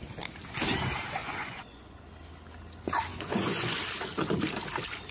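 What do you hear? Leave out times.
Water splashing in a children's plastic wading pool.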